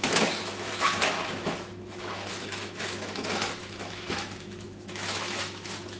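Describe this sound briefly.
Hands rummaging through packing in a polystyrene shipping box: irregular rustling and crunching.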